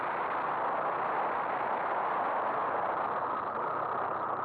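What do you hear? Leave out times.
Honda MSX125's single-cylinder four-stroke engine running under way, under heavy wind and road noise.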